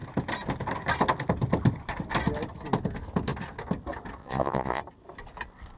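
Fast, irregular mechanical clicking and rattling of a spinning reel and rod being handled, stopping about four and a half seconds in.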